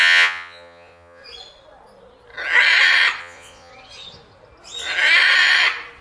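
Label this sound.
parrot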